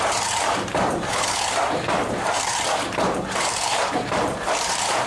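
Wooden handloom with a cord-pulled fly shuttle in use: the shuttle is jerked across the warp and the batten knocks against the cloth, a wooden clack about once a second with rattling in between.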